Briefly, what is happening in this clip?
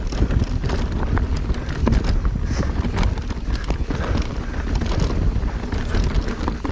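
Mountain bike descending a rocky dirt trail at speed: a dense, continuous clatter of tyres over rocks and the bike rattling, over steady wind buffeting the microphone.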